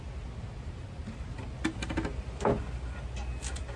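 A few light clicks and then one short, sharp knock about two and a half seconds in, over a low steady outdoor rumble.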